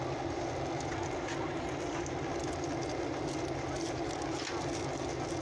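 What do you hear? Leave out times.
Steady engine and airflow noise heard inside the passenger cabin of a Boeing 737-800 in flight, with its CFM56 turbofans running.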